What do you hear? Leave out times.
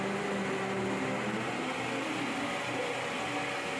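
Steady mechanical hum and hiss.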